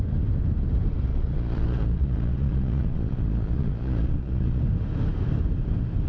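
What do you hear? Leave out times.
Harley-Davidson Sportster 883 Custom's air-cooled 883 cc V-twin running steadily as the motorcycle cruises at road speed, with a few brief louder moments along the way.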